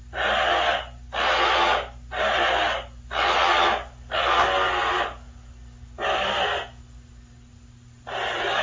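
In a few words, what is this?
breathing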